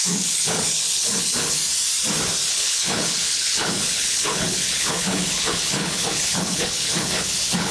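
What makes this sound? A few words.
steam locomotive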